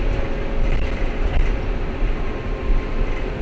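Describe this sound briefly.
Ikarus 412 trolleybus heard from inside while under way: a steady low rumble of the ride.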